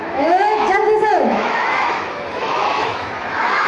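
A large crowd of children shouting and cheering, swelling and falling back in waves. A single drawn-out shout rises, holds and drops away over the first second and a half, on top of the crowd.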